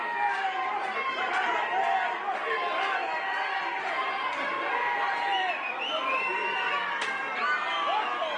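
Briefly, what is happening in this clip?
Wrestling crowd shouting and chattering, many voices over one another at once.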